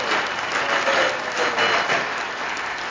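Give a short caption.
Auditorium audience applauding.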